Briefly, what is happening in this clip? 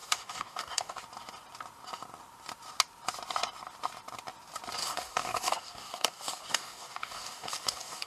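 A sheet of pre-creased origami paper being folded by hand: crackling, crinkling and rustling as the creases are pressed and collapsed, with scrapes of the paper sliding on the table.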